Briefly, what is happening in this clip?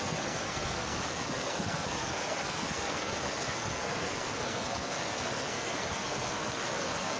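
A rocky mountain stream rushing over and between boulders, a steady, unbroken water noise.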